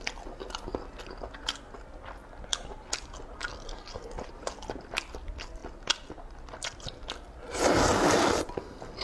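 Close-up mouth sounds of eating rice noodles: chewing with many small wet clicks and smacks. About eight seconds in, a loud slurp of noodles lasting about a second.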